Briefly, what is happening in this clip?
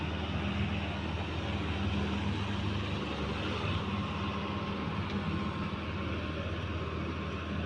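Mahindra Arjun 555 DI tractor's four-cylinder diesel engine running hard at a steady pitch under heavy load, hauling a trolley piled high with sugarcane while the rear wheels spin in the dust.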